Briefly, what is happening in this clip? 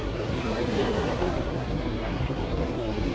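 Ocean surf breaking and washing through the shallows in a steady rush, with wind buffeting the microphone.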